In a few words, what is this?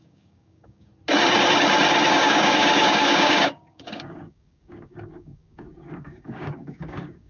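sewing machine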